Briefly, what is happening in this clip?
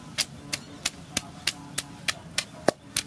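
Wooden pestle pounding chilies and garlic in a wooden mortar.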